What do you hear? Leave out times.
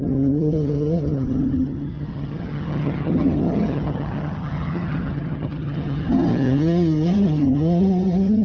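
Yamaha motocross bike's engine, heard up close from an onboard camera, revving up and falling back over and over as the rider accelerates, shifts and rolls off the throttle around a dirt track.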